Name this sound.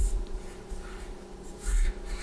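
pencil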